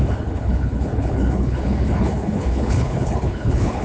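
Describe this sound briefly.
Toronto subway train running at speed, heard from inside the car: a steady low rumble of steel wheels on the rails with a few clacks.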